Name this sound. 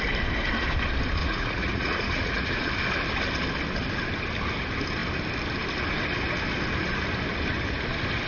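water splashing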